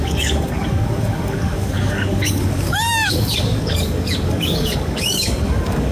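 A young macaque gives one short coo that rises and falls in pitch about three seconds in, the loudest sound here. Scattered short high chirps and a second, higher call come just before the end.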